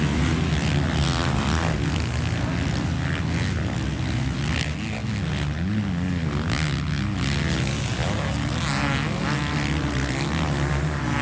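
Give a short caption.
Several motocross bikes' engines revving and running hard as they race past, a continuous mix of engine notes rising and falling with throttle changes.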